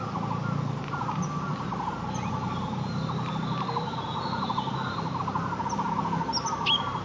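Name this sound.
birds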